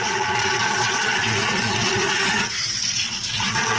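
Tap water running in a steady stream into a stainless steel sink, splashing on the steel as fresh coriander is rinsed under it. The rush thins briefly about three seconds in.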